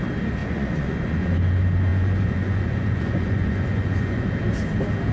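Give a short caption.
Airbus A350-900 cabin on the ground during pushback: a steady hum and air hiss from the aircraft's systems.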